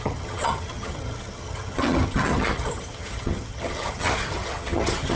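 A door being opened and footsteps in a hallway: scattered clicks and knocks, with the loudest cluster of thuds about two seconds in and a few light, high clinks near the end.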